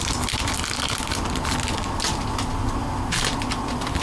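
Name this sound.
card packs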